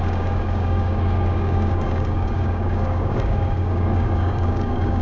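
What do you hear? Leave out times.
Kubota SVL65-2 compact track loader's four-cylinder diesel engine running steadily under load, driving a hydraulic rotary brush mower through tall weeds and brush, heard from the operator's seat.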